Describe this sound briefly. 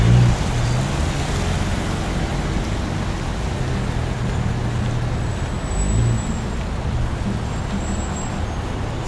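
City street traffic: a steady low rumble of cars and other vehicles passing.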